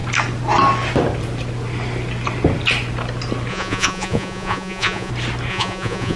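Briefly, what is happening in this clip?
Close-miked eating: chewing chunks of grilled Korean beef (hanwoo) and rice, with scattered light clicks of chopsticks against dishes, over a steady low hum.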